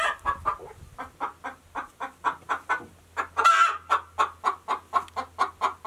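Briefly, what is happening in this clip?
Icelandic chickens clucking.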